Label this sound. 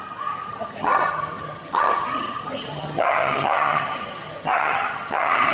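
dog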